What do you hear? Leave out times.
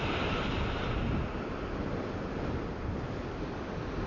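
Ocean swell surging and breaking over a rock ledge, a steady wash of surf with wind rumbling on the microphone.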